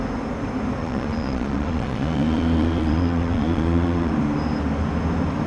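Steady low vehicle rumble that swells a little in the middle, with a short high chirp repeating about every second and a half.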